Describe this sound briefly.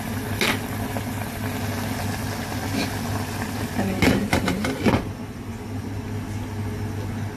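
Chicken tocino simmering and bubbling in a nonstick pan on a gas burner under a steady low hum.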